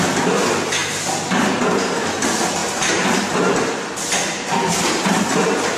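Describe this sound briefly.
Vertical form-fill-seal bagging machine with its grain weigher, an MDU-NOTIS-01M, running: a dense, steady clatter of many quick knocks and clicks.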